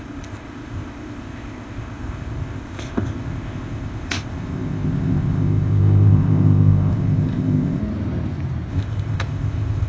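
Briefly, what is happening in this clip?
Scattered small clicks and taps of laptop parts being handled while the motherboard is freed, over a steady low hum.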